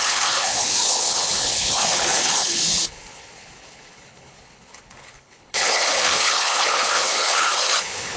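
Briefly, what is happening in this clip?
Forged steel knife blade being ground on an electric belt grinder: the abrasive belt makes a loud rasping hiss against the steel.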